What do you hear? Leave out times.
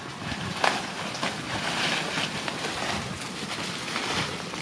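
Dry banana leaves and leaf litter rustling and crackling as they are pushed aside by hand.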